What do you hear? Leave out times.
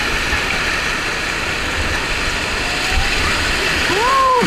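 Rushing whitewater of a river rapid washing around an inflatable kayak, a steady wash of water noise.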